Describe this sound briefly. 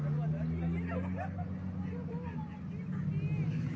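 A vehicle engine idling close by.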